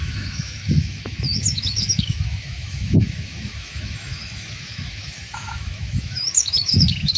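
A large flock of starlings chattering as a steady high hiss, with clusters of sharp chirps and whistles about one and a half seconds in and again near the end. Low thumps on the microphone throughout, one sharp and loud about a third of the way in.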